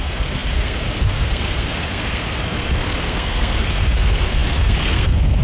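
Forest fire burning: a steady rushing roar with a rough low rumble, like wind on the microphone. The sound changes abruptly about four and a half seconds in.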